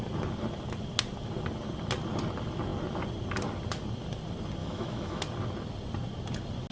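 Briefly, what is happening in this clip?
Gas stove burner flame hissing steadily under poblano peppers, with scattered sharp pops and crackles as the pepper skins char and blister.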